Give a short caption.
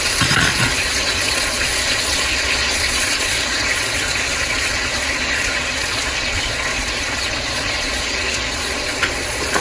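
Pork rib pieces and ginger slices sizzling steadily in soy sauce and caramelised sugar in a wok, slowly growing a little quieter.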